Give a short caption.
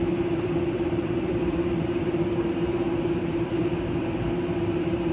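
Shopping cart wheels rolling on a tiled floor: a steady rumble with a constant hum underneath.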